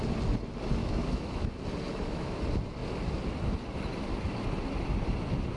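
Wind rushing over the microphone of a skater moving at speed on inline skates, mixed with the rolling hiss of the skate wheels on wet asphalt. The rushing eases briefly about once a second.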